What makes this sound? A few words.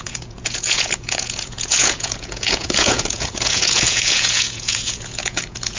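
card pack wrapper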